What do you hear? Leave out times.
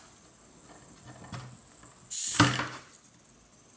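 A few knocks and scrapes of an opened cordless-drill battery pack being handled.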